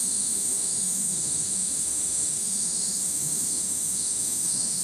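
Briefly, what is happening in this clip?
A steady, high-pitched buzzing chorus of summer cicadas.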